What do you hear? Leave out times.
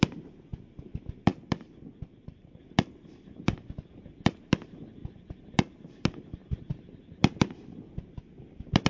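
Fireworks display: aerial shells bursting one after another in sharp bangs over a low rumble of echoing reports. The bursts come thicker and louder as it goes on.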